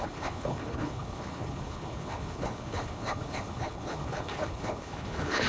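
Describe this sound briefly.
Fountain pen nib scratching faintly on sketchbook paper in many quick, short strokes.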